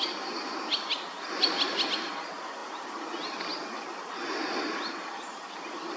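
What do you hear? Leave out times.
A bird's short, sharp calls.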